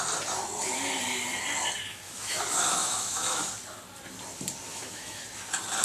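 A boy snoring: two long snores in the first four seconds, then quieter.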